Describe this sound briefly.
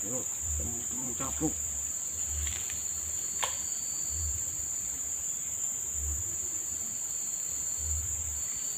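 Insects buzzing in one steady high-pitched drone, with a fainter, lower note that comes and goes.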